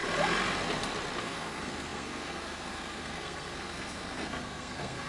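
Nissan Patrol 4x4's engine running as it reverses down a woodland track, swelling briefly about half a second in and rising again near the end.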